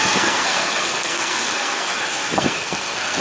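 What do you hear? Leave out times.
A motor vehicle passing close by on a narrow street.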